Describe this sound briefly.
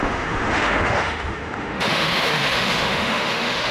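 A large tree falling from the far riverbank into the river.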